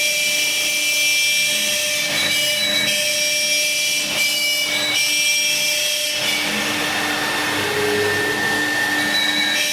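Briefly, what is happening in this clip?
Laguna Swift CNC router's spindle whining steadily while its bit carves lettering into half-inch plywood, with the dust collector drawing through the hose.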